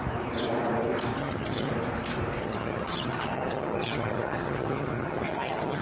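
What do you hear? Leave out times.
A horse's hooves thudding on grass as it trots and canters in a circle.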